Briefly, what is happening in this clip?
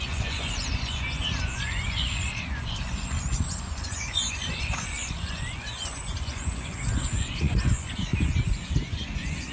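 Small birds chirping and singing over a steady low wind rumble on the microphone.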